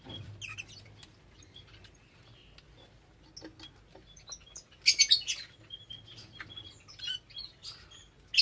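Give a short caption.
Small pet parrots kept as love birds chirping and calling in short, high, scattered notes.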